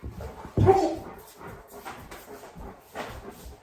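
A dog moving about on a hard floor, with a few faint, scattered light clicks.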